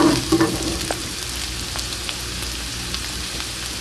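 Sliced ginger and garlic sizzling in hot olive oil in a stainless pan, a steady hiss dotted with small pops. A wooden spatula stirs and scrapes the pan at the start.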